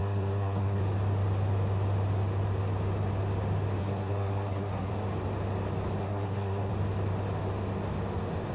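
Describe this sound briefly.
Cabin drone of a BAe ATP's twin turboprops and six-bladed propellers in cruise descent, heard inside the cockpit. It is a loud, steady low hum that swells and fades slowly, over a broad engine and airflow noise.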